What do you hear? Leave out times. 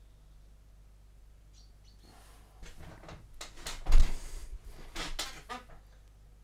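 Hands and metal tweezers handling small photo-etched brass parts on a cutting mat.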